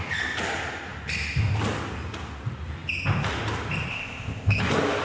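Squash rally: the ball is struck by racket and hits the walls in loud, echoing smacks about every second and a half. Short high squeaks of court shoes on the wooden floor come between the hits.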